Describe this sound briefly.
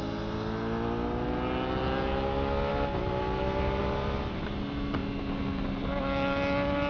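Sport motorcycle engine pulling hard with wind noise over the microphone.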